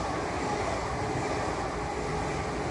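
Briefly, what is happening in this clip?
GWR Hitachi Intercity Express Train passing through at speed on its underfloor diesel engines: a loud, steady rush of wheel, rail and engine noise.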